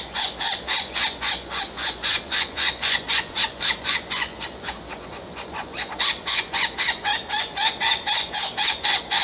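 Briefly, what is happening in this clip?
European green woodpecker nestlings begging from the nest hole.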